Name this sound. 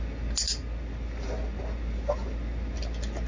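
clicker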